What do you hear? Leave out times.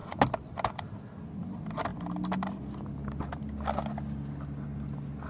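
Scattered sharp clicks and light metallic clinks of parts and the camera being handled under a car.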